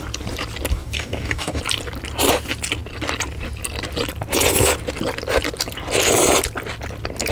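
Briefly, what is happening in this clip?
Close-up eating sounds: chewing with small wet mouth clicks, broken by a few louder crunchy bites into raw green vegetables.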